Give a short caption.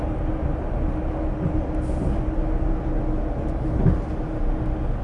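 MBTA Red Line subway train running, heard from inside the car: a steady rumble with a constant motor hum and three sharp clanks.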